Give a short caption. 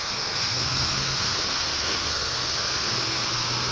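Steady rushing hiss of water pouring down a waterfall.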